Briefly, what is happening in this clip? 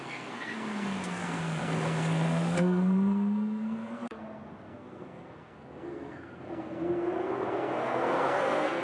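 Ferrari sports car engines revving hard and accelerating, their pitch climbing and falling in several loud bursts.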